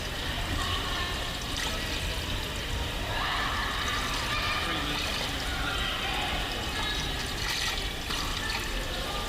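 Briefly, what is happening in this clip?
Water trickling steadily into the slotted overflow gutter at the pool's edge, with faint talk in the background.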